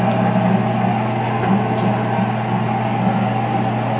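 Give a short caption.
Steady low hum that does not change.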